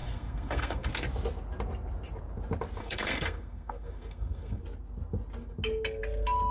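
Light clicks and knocks of small plastic and metal parts being handled as a diesel heater's fuel pump, filter and fuel line are fitted together, with a brief rustle about two and a half seconds in and a short steady tone near the end.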